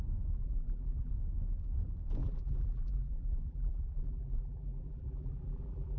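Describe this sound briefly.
Car driving, a steady low rumble of tyres and engine heard from inside the cabin.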